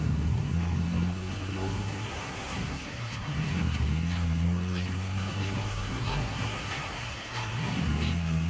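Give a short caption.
Dump truck's diesel engine running under load, heard from inside the cab as it pulls a loaded trailer.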